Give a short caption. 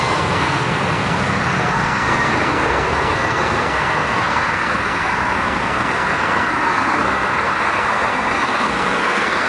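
Boeing 737-800 freighter's jet engines running loud and steady at close range on a wet runway.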